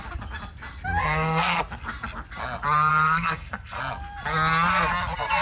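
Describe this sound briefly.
Domestic geese honking repeatedly.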